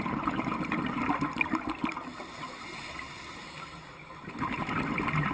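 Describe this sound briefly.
Scuba diver breathing through a regulator underwater.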